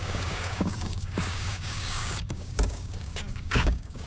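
Cardboard shipping box and packaging being handled and pulled off: a stretch of papery rustling and scraping, then two knocks in the second half, the later one a heavier low thump.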